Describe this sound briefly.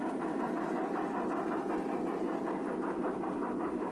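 Large-scale LGB model trains running on garden track.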